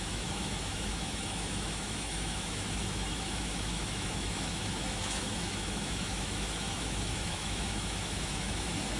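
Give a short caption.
Steady machine hum and hiss from a running 5-ton-per-day tube ice machine, with ice cubes shifting as a hand stirs the pile.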